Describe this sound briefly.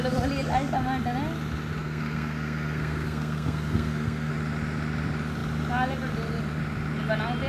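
A steady, unchanging machine hum.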